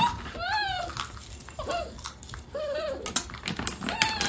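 Dog whining in about five short, high-pitched cries that rise and fall, with scattered clicks in between.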